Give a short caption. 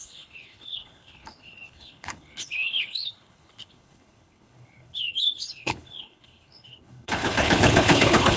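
Birds chirping.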